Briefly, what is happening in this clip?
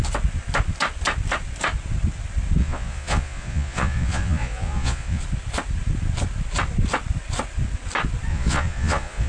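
Kitchen knife chopping red onion on a wooden chopping block.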